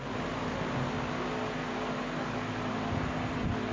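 A steady, fairly loud hiss with a faint low hum under it, starting suddenly as the speech breaks off.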